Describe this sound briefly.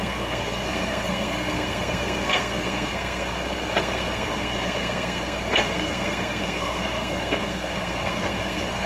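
Komatsu PC78US mini excavator's diesel engine running steadily while it digs into a cut bank.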